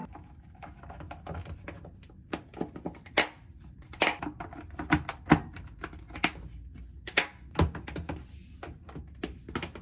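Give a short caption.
Kitchen tongs and clear plastic food containers clicking, tapping and knocking as they are handled.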